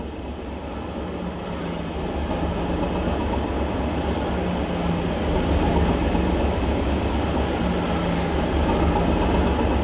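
British Rail DEMU 'Thumper' unit 1317's English Electric diesel engine idling while the train stands, a deep steady throb with a hum that pulses on and off about once a second, getting gradually louder over the first few seconds.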